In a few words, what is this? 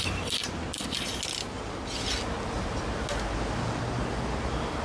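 bow sight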